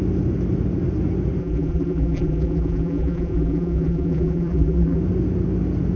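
Steady cabin drone of a passenger jet in flight: engine and airflow noise with a low, even hum underneath. Two faint ticks, about two and a half seconds in and near the end.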